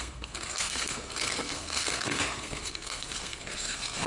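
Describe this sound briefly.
Plastic wrapping and bubble wrap crinkling and rustling in irregular crackles as hands unpack items from a cardboard box.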